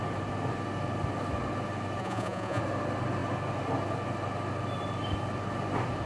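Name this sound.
machine noise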